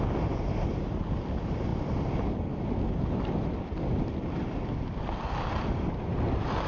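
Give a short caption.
Wind buffeting a GoPro Hero3+ microphone while skiing fast down a groomed run, with skis running over the snow.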